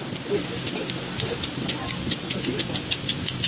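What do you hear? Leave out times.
Hand pruning shears snipping shrub branches.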